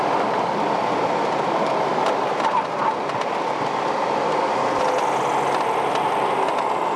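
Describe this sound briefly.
Cabin noise of a Piper Cherokee Six during landing rollout and taxi: the six-cylinder Lycoming engine running at low power under steady airflow and rumble.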